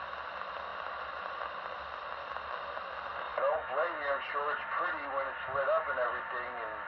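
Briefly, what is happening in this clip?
CB radio receiver hiss and static, a steady band of noise.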